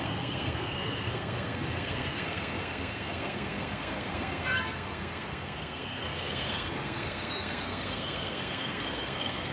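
Steady background noise of road traffic, with faint drawn-out high horn tones now and then and one short, louder horn beep about four and a half seconds in.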